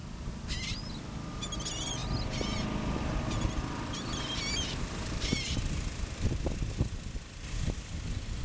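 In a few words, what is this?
gull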